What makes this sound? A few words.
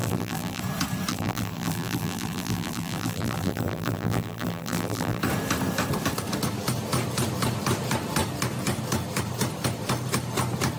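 power hammer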